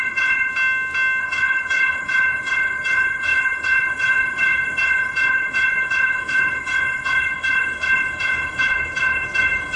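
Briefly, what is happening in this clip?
Railroad grade crossing bell ringing in an even, fast rhythm, warning of an approaching train.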